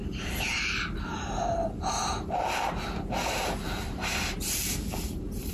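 A person's short, breathy puffs of breath, about seven in a row, each under half a second.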